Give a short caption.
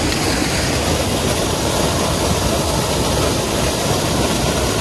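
Mountain stream water rushing steadily.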